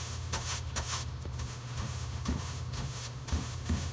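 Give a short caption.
Small hand brush sweeping oil-soaked peat absorbent across a metal tray, irregular scratchy brushing strokes over a steady low hum.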